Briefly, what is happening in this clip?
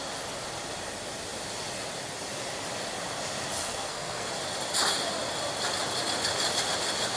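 Milk bottle filling line running: a steady mechanical clatter full of small ticks, under a steady high whine.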